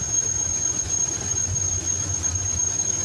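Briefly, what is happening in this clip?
Boat engine running steadily: a low drone with a thin, constant high-pitched whine over it.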